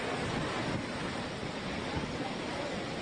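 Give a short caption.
Eyewall winds of a Category 5 hurricane with driving rain.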